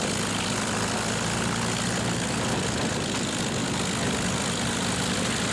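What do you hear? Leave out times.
A P-51 Mustang's V-12 piston engine running at low taxi power, its propeller turning, in a steady drone.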